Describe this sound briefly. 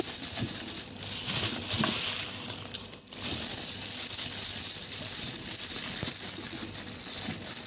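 Clear disposable plastic glove crinkling and rustling as a hand presses olives and grated carrot down into a glass jar.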